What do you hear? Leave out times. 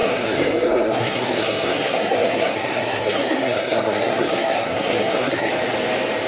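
Drum floor sander running continuously, its motor hum over the grinding of the sanding drum on wooden floorboards. The high hiss dips briefly a few times.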